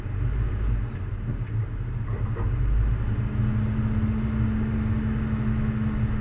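4x4 vehicle driving slowly up a rough dirt track: a steady low rumble of the engine and running gear, with a steady droning tone joining about three seconds in.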